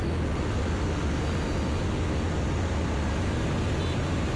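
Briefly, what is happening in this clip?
Loud, steady wind rush over a motorcycle-mounted camera microphone at highway speed, with the KTM Duke 390's single-cylinder engine running under it at high revs.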